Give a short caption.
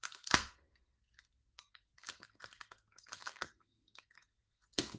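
Irregular clicks and crackles of plastic and film as a Samsung Galaxy S25+ battery is pulled out of the phone's frame by its pull pouch.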